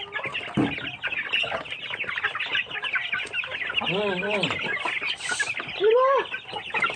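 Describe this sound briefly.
A flock of Barred Plymouth Rock chickens clucking busily while feeding, with wings flapping as they jostle.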